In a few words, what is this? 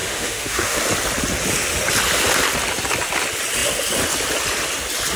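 ocean waves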